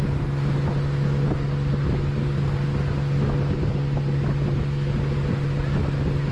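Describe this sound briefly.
Motorboat engine running steadily under load while towing riders, a constant low drone mixed with the rush of wake water and wind on the microphone.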